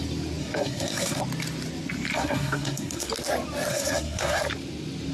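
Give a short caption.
Plastic toy truck's wheels rolling over dry dirt and small stones: scattered crunches and clicks over a low rumble.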